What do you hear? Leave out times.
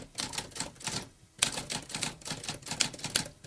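Typewriter keys clacking in a rapid run of keystrokes.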